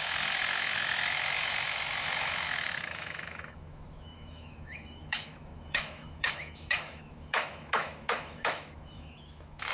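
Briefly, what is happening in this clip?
A lyrebird mimicking construction work: three long stretches of buzzing, power-tool-like whirring, alternating with two runs of sharp hammer-like knocks.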